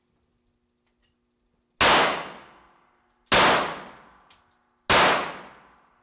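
Handgun shots on an indoor range: three about a second and a half apart, each with a long echoing tail in the lane, and a fourth starting right at the end.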